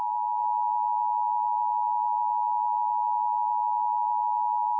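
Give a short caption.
Emergency Alert System alert tones.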